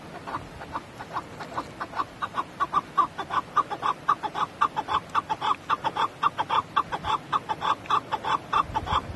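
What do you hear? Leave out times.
Chukar partridge calling.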